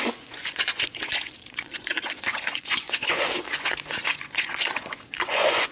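Ramen noodles slurped up from chopsticks, close-miked: three loud slurps, at the start, around the middle and near the end, with small wet mouth sounds in between.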